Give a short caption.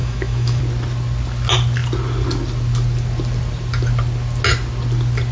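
Knife and fork clicking against a glass dish while cutting a pork chop: three short, sharp clicks.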